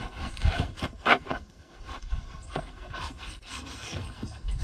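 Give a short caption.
Microfibre cloth wiping a car's interior door panel: a run of short, irregular rubbing strokes.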